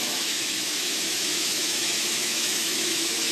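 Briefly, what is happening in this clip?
N gauge model freight train running on the layout: a steady whirring of the small locomotive motor with the hiss of wheels rolling on the rails.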